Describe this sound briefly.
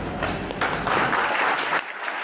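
Audience applauding.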